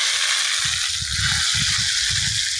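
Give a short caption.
Tempering for tadka dal: hot oil sizzling with spices in a small pan.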